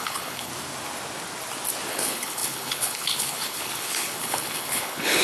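Corgi puppy licking peanut butter off a chew bone held in a hand: faint, irregular wet licks and small tongue clicks, with a short breathy rush near the end.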